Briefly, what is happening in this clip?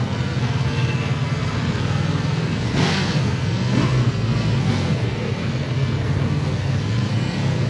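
Motorcycle engine running steadily while riding through city traffic, its pitch shifting a little with the throttle.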